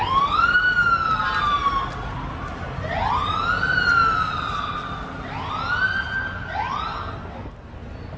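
Emergency vehicle siren wailing: four rising-and-falling sweeps, each climbing quickly and then sliding down slowly, the last one cut short, stopping near the end.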